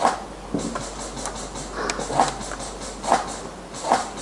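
Airsoft gun firing single shots, each a short sharp snap: two in quick succession at the start, then three more about a second apart.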